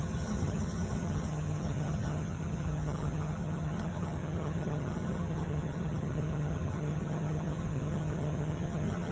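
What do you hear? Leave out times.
Heavy concrete pump truck's diesel engine running steadily at an even, low pitch.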